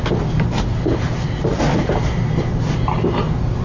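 Scattered soft knocks, clicks and rustles of things being handled in a small room, over a low steady hum.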